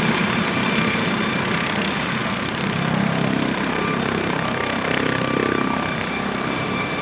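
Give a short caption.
McDonnell Douglas MD 902 Explorer helicopter running on the ground, its turbines whining steadily over the noise of the turning main rotor.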